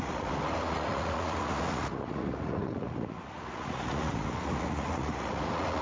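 Low rumble of road traffic and wind with a steady low hum, dipping and swelling in the same pattern about every five seconds.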